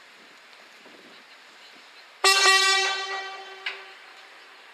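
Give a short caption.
NS DM '90 diesel railcar sounding its horn.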